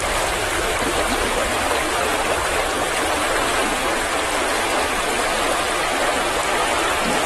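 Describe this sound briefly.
Shallow creek flowing over riffles: a steady, even rush of running water.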